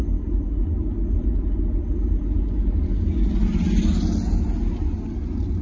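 Steady low rumble of a moving car's engine and tyres on the road, heard from inside the cabin, with a brief swell of hiss about three and a half seconds in.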